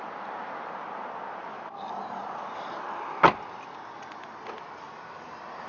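Steady outdoor background noise in a parking lot, with one loud, sharp thump about three seconds in and a few faint clicks after it.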